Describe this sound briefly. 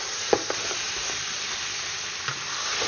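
Pork bones sizzling as they sear in a metal stockpot, stirred with a metal ladle that clinks and scrapes against the pot now and then.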